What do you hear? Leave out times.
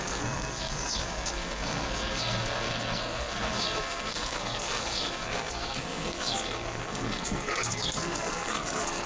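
Alaskan Malamute panting close to the microphone over a steady hiss, with short high chirps scattered through.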